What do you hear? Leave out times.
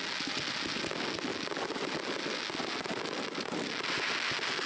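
Fireworks display: a dense, unbroken barrage of aerial shell bursts, bangs and crackling.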